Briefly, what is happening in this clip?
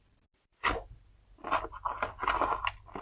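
Cardboard packaging crunching and rustling in a dense stretch as an action figure is worked out of its plastic-free box, with a few sharp clicks before and after.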